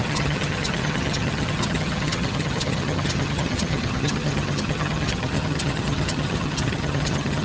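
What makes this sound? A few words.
diesel engine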